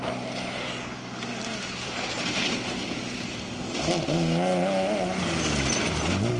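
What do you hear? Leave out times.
Off-road cross-country rally cars racing past on a loose gravel stage, their engines revving up and dropping back again and again as they work through the gears, with tyres throwing gravel.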